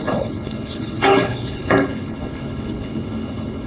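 Wooden spatula stirring and scraping spiced cabbage and onion frying in oil in a kadai, with a light sizzle: the masala being roasted. A few clacks of the spatula against the pan, the loudest about a second in.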